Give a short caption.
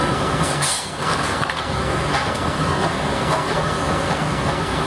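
Steady machinery hum with a thin constant whine, over indistinct background voices, broken a few times by short clinks or clatters.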